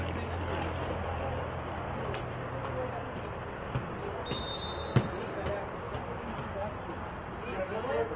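Football match stoppage: distant voices of players and spectators over a steady low hum that fades about halfway. A short, high referee's whistle sounds just after halfway, followed at once by a sharp thud of a ball being kicked, the loudest sound here.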